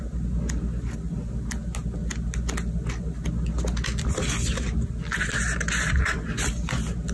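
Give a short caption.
Sticker book pages and sticker sheets being leafed through and handled.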